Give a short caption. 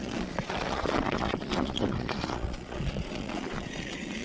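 Bicycle rolling over a bumpy dirt trail.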